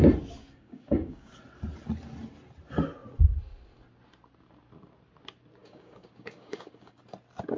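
Cardboard display box being handled and opened: a few knocks and scrapes as the sleeve and lid come off, with a low thud about three seconds in, then lighter scattered clicks and rustles.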